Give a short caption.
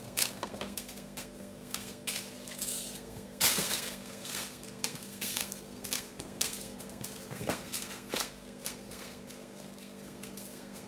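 Burmese kittens playing and pouncing on a tiled floor.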